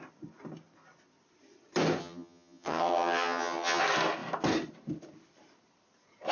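Metal case of a small-form-factor desktop PC being handled and turned around on a desk: a knock about one and a half seconds in, then about a second and a half of scraping as it slides, a click, and another short scrape near the end.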